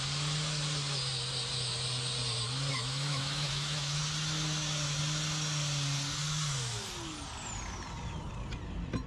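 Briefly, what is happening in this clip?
Angle grinder with a wire brush wheel running on rusty steel, a steady hum under a harsh scouring hiss.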